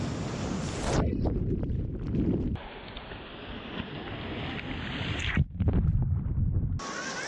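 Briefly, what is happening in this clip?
Ocean surf breaking and rushing around a microphone held in the waves, with wind buffeting the mic.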